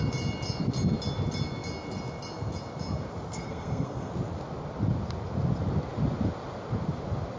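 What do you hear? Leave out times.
Wind buffeting the microphone in uneven gusts.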